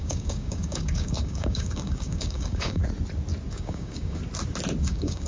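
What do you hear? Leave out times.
A rabbit chewing leafy greens: a quick run of faint, crisp crunches and nibbles.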